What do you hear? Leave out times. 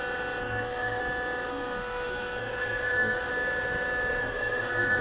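Thunder Tiger Raptor 50 radio-controlled helicopter flying: its small nitro glow engine and rotors make a steady high-pitched whine that shifts slightly in pitch as it manoeuvres, with occasional low buffeting.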